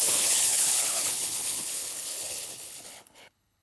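A man blowing out one long, hard stream of air from the mouth, a demonstration of pushing as much air as possible for clarinet playing. It starts suddenly and loud, fades slowly, and stops about three and a half seconds in.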